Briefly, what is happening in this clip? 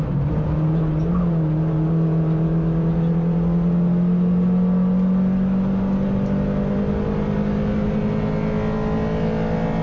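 Mini Cup race car engine at full racing load, its pitch climbing slowly and drawn out through the gears.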